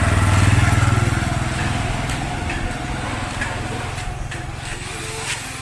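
A vehicle engine running with a low hum, loudest about a second in and then slowly fading.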